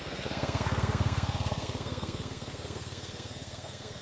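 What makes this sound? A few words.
vehicle engine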